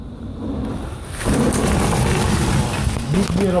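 Mountain bike tyres rolling over a dirt, leaf-strewn forest trail as riders come close, a steady noise that rises suddenly about one and a half seconds in, with two sharp clicks near the end.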